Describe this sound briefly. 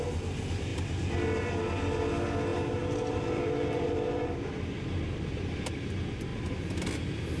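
Freight diesel locomotive's air horn sounding a series of blasts, long, long, short, long, the pattern of the grade-crossing signal, over the steady low rumble of the locomotive and the coal train's wheels.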